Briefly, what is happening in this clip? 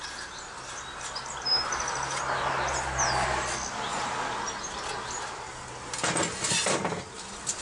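Small birds chirping in the background, short high calls scattered throughout.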